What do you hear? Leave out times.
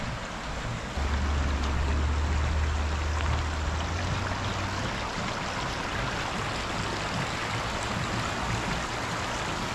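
Shallow river flowing over gravel and stones: a steady rush of water.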